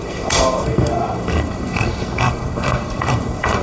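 Hand-held can opener being worked around a can of tomato sauce: a sharp click about half a second in, then faint irregular clicks.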